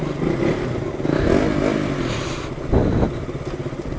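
KTM RC 200 single-cylinder motorcycle engine running at low road speed beside another sport bike. The engine note rises and falls about halfway through, and a short thump comes a little after three seconds.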